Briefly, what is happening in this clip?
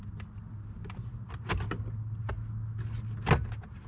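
Plastic dash trim panel around a steering column being unscrewed and pried loose: irregular clicks, knocks and snaps of a screwdriver and plastic clips.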